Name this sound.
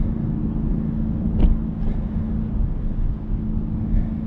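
engine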